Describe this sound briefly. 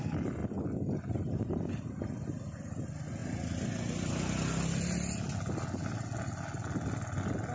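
Loud wind rumble buffeting the microphone of a moving vehicle, with the vehicle running underneath; very noisy.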